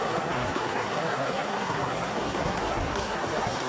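Steady rushing of a shallow stream running over stones.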